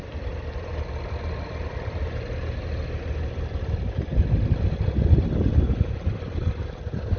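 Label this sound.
car horn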